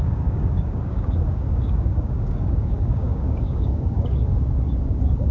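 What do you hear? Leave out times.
Steady low outdoor rumble with no clear events, with a few faint short high chirps scattered through it.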